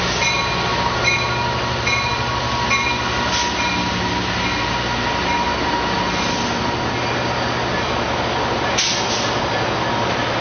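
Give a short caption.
Amtrak Surfliner's F59PHI diesel locomotive pulling slowly past with its engine running steadily.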